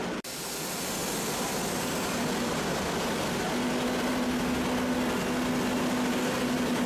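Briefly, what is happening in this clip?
Madrid Metro train pulling into an underground station: steady running noise of wheels on rail with a steady low hum.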